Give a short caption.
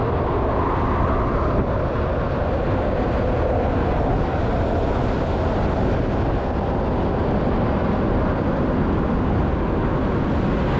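Wind buffeting the microphone of a moving scooter, over the scooter's engine and road noise.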